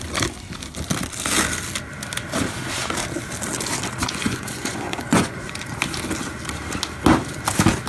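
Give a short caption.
Cardboard shipping box being handled and torn open: packing tape and cardboard flaps tearing and crinkling in irregular spells.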